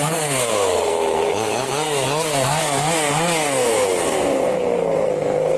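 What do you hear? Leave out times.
Newwest 258 two-stroke top-handle chainsaw revved repeatedly in quick blips with the chain clear of the wood.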